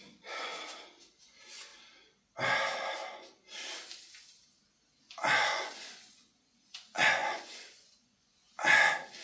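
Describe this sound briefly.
A man breathing hard through a set of barbell back squats.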